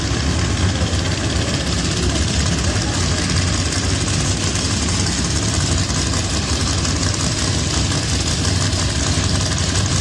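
Drag race car engine idling loudly with a rapid, pulsing rumble as the car rolls toward the line. About a second before the end the revs climb and hold higher.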